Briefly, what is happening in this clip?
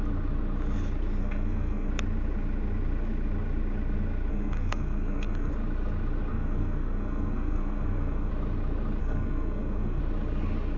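Mercedes-Benz Citaro facelift city bus's diesel engine idling steadily.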